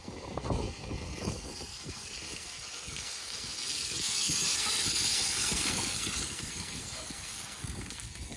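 Toyota RAV4 hybrid SUV approaching and passing on a grassy dirt track, its tyre noise swelling to a hiss a little past halfway. Wind buffets the microphone near the start and the end.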